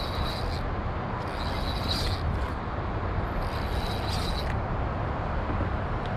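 Low, steady wind rumble on the microphone while a spinning reel is cranked close by, with a higher hiss that comes in spells of about a second, roughly every two seconds.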